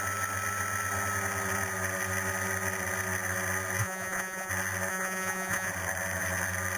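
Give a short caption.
Quadcopter's brushless electric motors and propellers whining steadily in flight, heard on the onboard camera.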